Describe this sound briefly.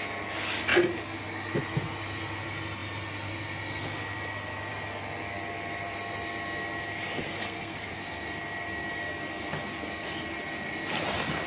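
Crumpled newspaper and plastic sheeting rustling in several bursts as they are handled and pulled about, with a few sharp clicks and knocks. Under it runs a steady machine hum with a thin high whine.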